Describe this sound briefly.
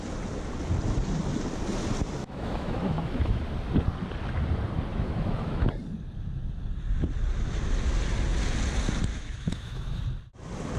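Sea surf breaking and washing over shoreline rocks, with wind buffeting the microphone; the sound dips briefly a few times.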